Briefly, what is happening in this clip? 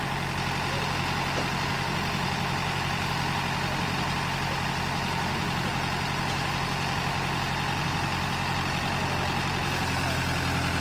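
Boom truck's engine running at a steady speed, powering the crane as it slowly hoists a load.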